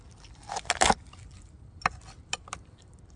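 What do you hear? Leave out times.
Large kitchen knife chopping and cutting a raw rabbit into pieces on a wooden cutting board: irregular sharp chops and knocks as the blade strikes through bone onto the board, a dozen or so spread out, with a few louder strikes.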